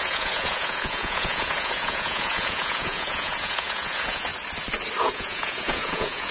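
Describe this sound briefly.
Moringa drumstick pieces and sliced potatoes sizzling in hot mustard oil in a kadhai: a loud, steady frying hiss.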